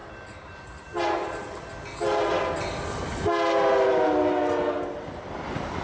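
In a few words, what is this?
train horn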